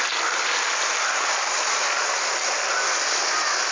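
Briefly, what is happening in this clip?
Dried palm-leaf sheath scraping along a rough paved road as it is dragged with two small children sitting in it: a steady, loud scraping hiss.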